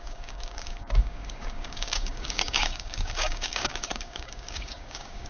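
Foil wrapper of a Panini Contenders football card pack crinkling and being torn open: a soft bump about a second in, then a quick run of crackles from about two to four seconds in.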